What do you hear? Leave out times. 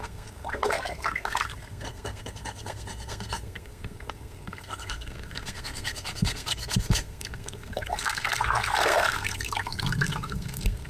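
Irregular rubbing and scraping sounds mixed with small splashes of liquid.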